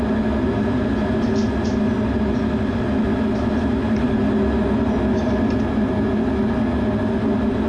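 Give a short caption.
F-16 fighter jet's engine running steadily, heard from inside the cockpit as an even hum with a few fixed tones.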